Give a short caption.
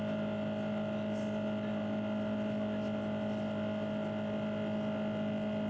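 Cabin noise of an Airbus A330-300 with Rolls-Royce Trent 700 turbofans running steadily during the climb after takeoff: a constant hum of several steady tones over the rush of air along the fuselage, unchanging throughout.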